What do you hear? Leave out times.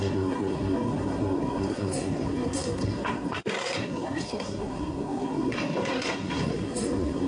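Metal ladles and spoons clinking and scraping against aluminium cooking pots while curry is ladled out and a pan is stirred, with many short irregular clinks over a steady low hum.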